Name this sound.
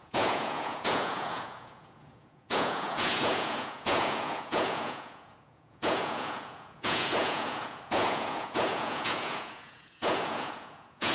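revolver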